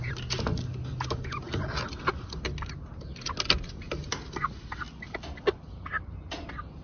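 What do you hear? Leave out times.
Brown hens making soft, short clucks and calls, scattered among light taps and scratches.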